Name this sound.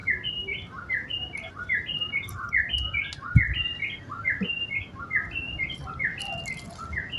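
bird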